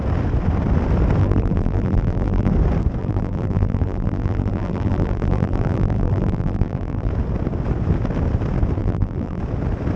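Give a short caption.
Steady wind rush buffeting the microphone of a motorcycle riding at speed, with road and engine noise mixed in beneath.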